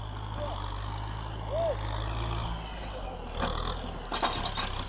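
Compact tractor engine running steadily as the tractor drives through brush with its front dozer blade, with a few knocks and rattles about four seconds in.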